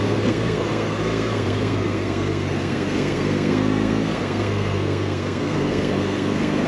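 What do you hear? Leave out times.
BMW GS 1200's boxer-twin engine running as the bike is ridden off-road, its pitch rising and falling with the throttle, over a steady rushing noise.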